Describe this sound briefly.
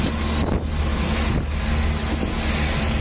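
An engine running steadily with a loud low hum, with wind buffeting the microphone.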